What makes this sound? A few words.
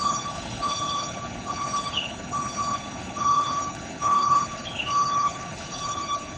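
reversing alarm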